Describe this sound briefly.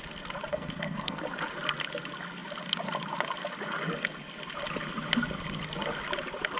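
Muffled underwater water noise picked up by a camera held below the surface.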